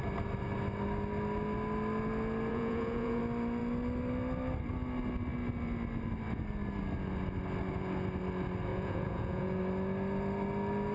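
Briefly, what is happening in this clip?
1999 Kawasaki ZX-6R's inline-four engine at track speed, heard from the bike itself over rushing wind.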